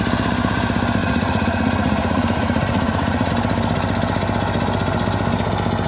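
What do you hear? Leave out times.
Single-cylinder diesel engine of a two-wheel paddy tractor running steadily under load as it hauls through a flooded rice field, growing slightly fainter as it moves away.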